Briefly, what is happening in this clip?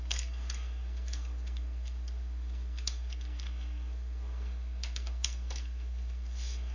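Keystrokes on a computer keyboard in short irregular runs, over a steady low electrical hum.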